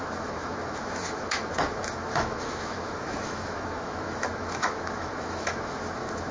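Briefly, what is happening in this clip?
Tally-Ho playing cards being handled.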